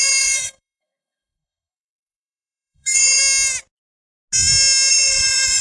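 Three bleating animal calls, each held on one steady pitch, the last one the longest, with dead silence between them.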